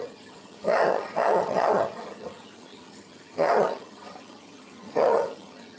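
A dog barking: about seven short barks, including a quick run of three about a second in, then single barks every second or two.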